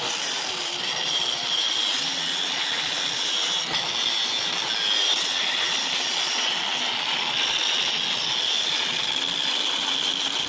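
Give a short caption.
Angle grinder with a thick grinding wheel running steadily, a loud, even whine, as it grinds into the steel shell of a concrete-filled Lally column to widen the cut line.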